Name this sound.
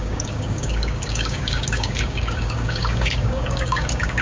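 pouring liquid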